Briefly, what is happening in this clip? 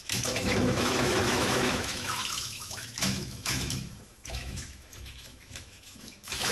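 Water sloshing and splashing in a utility sink as plastic egg trays are washed by hand in rubber gloves.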